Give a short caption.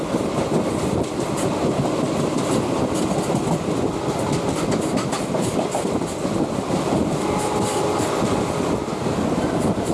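Loud, close rumble and clickety-clack of a train overtaking a rake of BCNA covered freight wagons on the adjacent track, with rapid clicks of wheels over rail joints.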